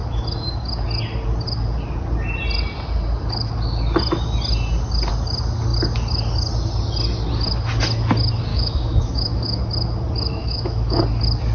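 Insect chirping steadily at about two chirps a second, over a constant low hum, with a few faint clicks and taps.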